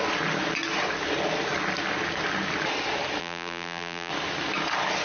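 Hot stew of pork belly, sauerkraut and potatoes sizzling in a wok as it is stirred and tossed with a metal ladle, with a few light clicks of the ladle against the pan.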